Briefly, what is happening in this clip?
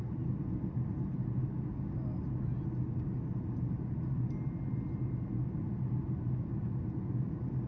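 Boeing 737 MAX 8 cabin noise during descent: a steady low rumble of airflow and engines, heard from inside the passenger cabin.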